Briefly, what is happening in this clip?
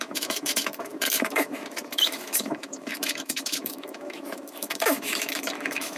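Plastic Lego bricks clicking and rattling as they are picked from a pile on a wooden table and pressed together, in irregular clusters of small clicks.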